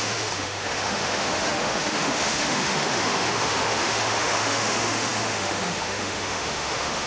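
Sea surf washing against shore rocks, with a steady low hum beneath it that changes pitch about six and a half seconds in.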